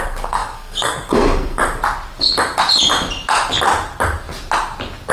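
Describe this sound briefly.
Table tennis rally.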